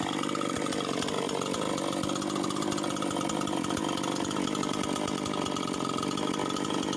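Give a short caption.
Small two-stroke chainsaw engine, newly fitted with a NICO SILEN 5800 cylinder, running unattended with its speed drifting slowly up and down, a first run to break in the new cylinder.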